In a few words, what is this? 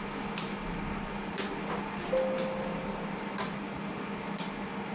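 handling and ticking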